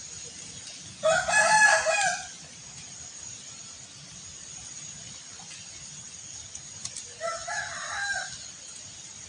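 A rooster crowing twice: a loud crow lasting about a second and a half, then a fainter one near the end.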